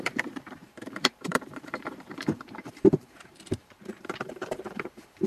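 Bosch Motronic ECU's metal housing and case being handled and closed up: irregular clicks, taps and light rattles of metal parts, with a couple of louder knocks near the end.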